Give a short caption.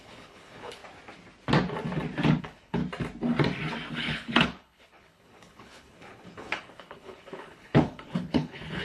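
Chipboard desk drawers being slid onto their metal runners and pushed shut.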